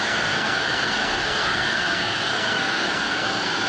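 Kiddie car ride's rotating turntable running: a steady mechanical rumble with a slightly wavering high whine.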